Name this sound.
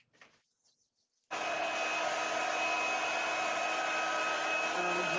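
hair dryer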